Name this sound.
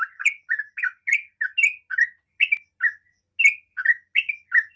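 bulbul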